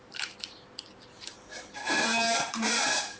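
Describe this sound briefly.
Light clicks of laptop parts being handled.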